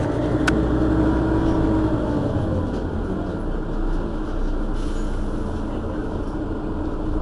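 Mercedes-Benz Citaro city bus's diesel engine idling while the bus stands at a stop, a steady low rumble. A hum riding on it fades away about two and a half seconds in.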